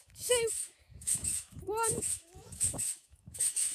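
Backyard trampoline's springs creaking and jingling in a steady rhythm as someone bounces, two creaks to each bounce, a bit more than one bounce a second. Short wordless vocal sounds from the jumper come in between.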